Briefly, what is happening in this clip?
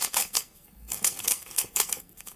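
Mofange Thunderclap v2 3x3 speed cube being turned rapidly by hand: fast runs of light plastic clicks as the layers snap past each other.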